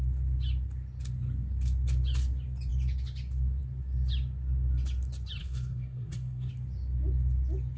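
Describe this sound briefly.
A chicken pecking at grain scattered on bare soil.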